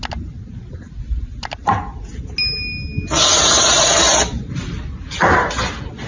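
Aerosol can of Reddi-wip whipped cream spraying: a loud steady hiss about a second long, starting about three seconds in. A sharp knock comes a little before it.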